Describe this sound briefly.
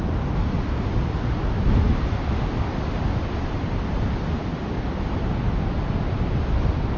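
Strong wind blowing across the microphone, with rough surf washing in underneath.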